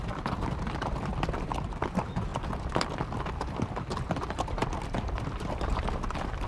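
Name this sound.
horse hooves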